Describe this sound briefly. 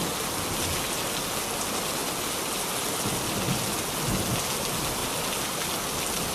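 Steady rain falling on a tin roof, an even hiss and patter.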